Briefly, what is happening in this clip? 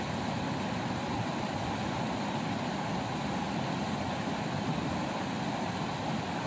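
River rapids: a steady rush of whitewater pouring over rocks, even and unbroken.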